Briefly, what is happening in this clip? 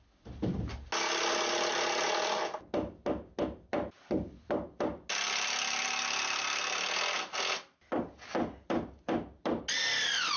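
Power drill run in a series of bursts.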